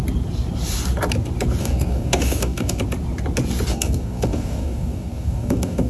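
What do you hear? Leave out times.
Typing on a computer keyboard: an irregular patter of key clicks over a steady low hum.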